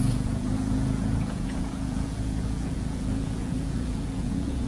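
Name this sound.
vehicle engine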